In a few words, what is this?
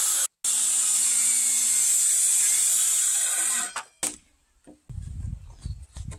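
circular saw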